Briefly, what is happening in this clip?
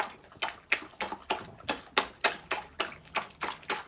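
Dogs eating wet chicken and cabbage from bowls.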